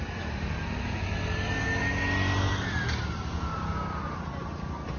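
Motor vehicle engine running steadily, with a whining tone that climbs and then drops in pitch about three seconds in, as of a vehicle going past.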